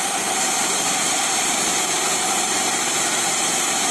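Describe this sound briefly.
Homemade bandsaw mill with its small engine running steadily as it saws a log.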